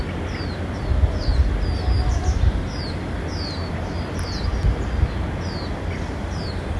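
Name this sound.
birds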